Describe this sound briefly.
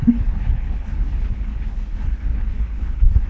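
Mercedes-Benz Citaro city bus engine running steadily at low speed as the bus manoeuvres on packed snow.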